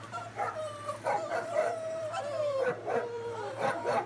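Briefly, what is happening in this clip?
Dogs whining and howling in long wavering cries, with short sharp barks and yips mixed in.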